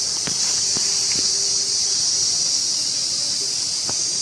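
Steady high-pitched insect chorus, a continuous shrill hum with a few faint clicks over it.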